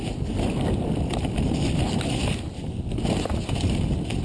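Wind rushing over the microphone and the rumble and rattle of a downhill mountain bike rolling fast over a rough dirt trail, with scattered sharp clicks and knocks as it goes over bumps.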